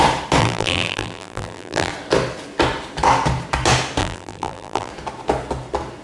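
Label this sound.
knocking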